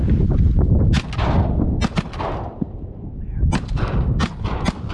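Shotgun fire at ducks overhead: about six blasts spread over nearly four seconds, two of them in quick succession about two seconds in.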